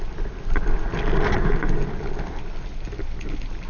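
Underwater sound picked up through a camera housing while diving: a low steady hiss with scattered sharp clicks, and a brief swishing rush of movement between one and two seconds in.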